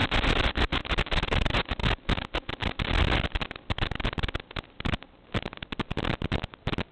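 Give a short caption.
Static from an analog FPV video receiver.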